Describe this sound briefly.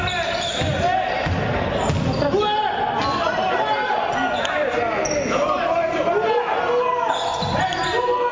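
Live basketball play on a hardwood gym floor: a basketball bouncing as it is dribbled, many short high squeaks of sneakers on the court, and players and spectators calling out.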